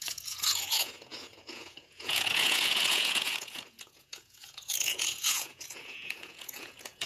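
Plastic snack packet crinkling as it is handled and tipped over a steel bowl, with small clicks of snack pieces; the loudest crinkling comes in a long burst in the middle and a shorter one a little later.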